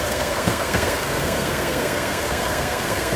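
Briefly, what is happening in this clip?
Steady heavy rain.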